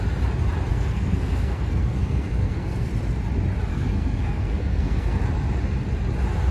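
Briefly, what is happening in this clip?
Double-stack intermodal freight cars rolling past.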